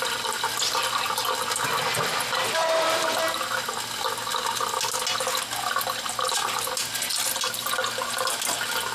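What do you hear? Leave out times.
Thin stream of tap water running from a kitchen faucet into a stainless steel sink, broken by irregular splashes and spatters as a cat paws and bites at the stream.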